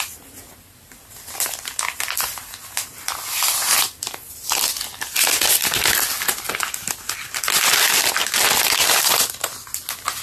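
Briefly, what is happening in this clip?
Clear plastic stickers and their plastic bag crinkling as they are handled and sorted by hand, in irregular bursts of rustling.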